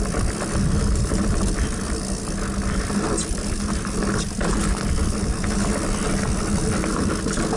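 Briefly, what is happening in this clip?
Diamondback Mason Pro hardtail mountain bike rolling over a rough dirt trail: tyres crunching on dirt and rocks, with irregular clicks and clatter from the chain and frame, and wind gusting on the helmet camera's microphone.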